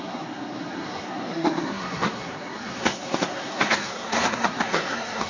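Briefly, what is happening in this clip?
Vehicle noise, with many sharp clicks and knocks throughout.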